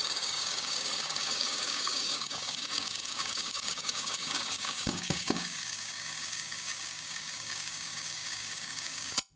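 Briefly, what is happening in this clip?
Battery-powered toy train's small motor and gears whirring steadily as it runs along plastic track.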